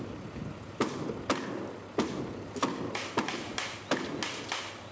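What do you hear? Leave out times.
Mallets knocking interlocking log-house timbers down into place: irregular hard wood-on-wood knocks over the clatter of logs being handled.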